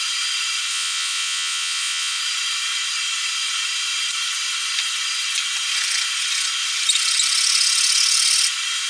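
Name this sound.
blade sharpening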